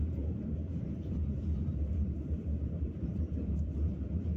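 BKM-60102 tram running along the track with a steady low rumble.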